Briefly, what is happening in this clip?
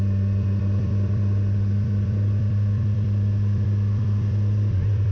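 Motorcycle engine running on the move, a steady low drone whose pitch dips and shifts a few times as the revs change.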